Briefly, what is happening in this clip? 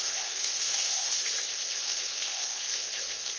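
Bratwurst sausages frying in oil in a pan: a steady sizzle.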